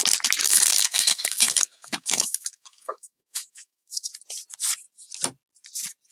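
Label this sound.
booster pack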